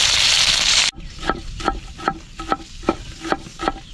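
Food sizzling in a pan, cut off suddenly about a second in, then a hen clucking steadily, short clucks about two or three a second.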